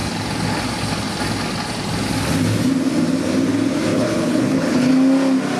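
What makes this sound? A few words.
car engine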